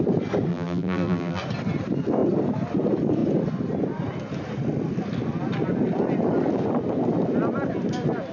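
Busy city street ambience: traffic running steadily, mixed with the voices of passers-by talking in the background and a few short knocks.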